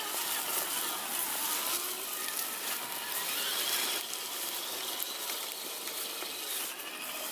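Radio-controlled scale crawler trucks (Axial SCX10 and Traxxas TRX4) driving over a trail of dry leaves: a steady crackling rustle of leaves under the tyres, with a faint high whine of the drivetrain coming in about halfway through.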